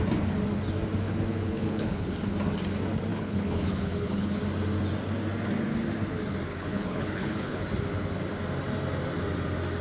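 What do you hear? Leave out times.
Caterpillar 320B hydraulic excavator's diesel engine running steadily while it works demolition debris.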